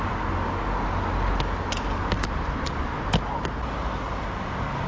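Road traffic: cars passing on a city street, a steady rumble, with a few short sharp clicks between about two and four seconds in.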